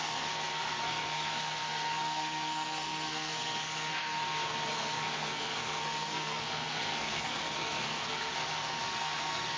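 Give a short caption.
CNC wood lathe's high-speed cutter head cutting a wooden blank: a steady rush of cutting noise over a constant machine hum, with a whine that swells and fades.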